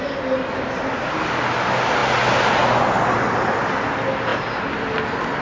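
Road traffic on a city street: a car drives past close by, its tyre and engine noise swelling to a peak about halfway through and then fading, over a low steady hum.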